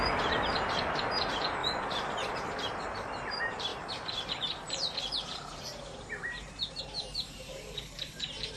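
Ducklings peeping: many short, high chirps, mostly falling in pitch, growing thicker from about three seconds in. Under them a loud hiss fades away over the first half.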